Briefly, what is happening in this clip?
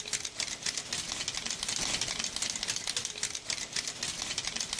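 Hand-tufting gun running, its needle punching yarn into the backing cloth with a rapid, even clicking.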